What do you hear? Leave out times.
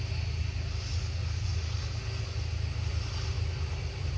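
BNSF diesel-electric freight locomotive going by with its train, its engine a deep steady drone.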